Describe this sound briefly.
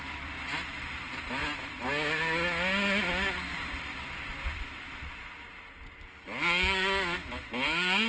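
2012 Husqvarna CR125/144 two-stroke motocross engine revving hard through the gears, its pitch climbing again and again, with quieter lulls off the throttle between loud pulls. A hiss of wind runs over the onboard microphone.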